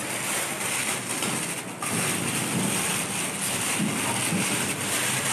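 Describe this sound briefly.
Plastic wrapping crinkling and rustling as it is pulled off a small speaker by hand, with a few sharp crackles.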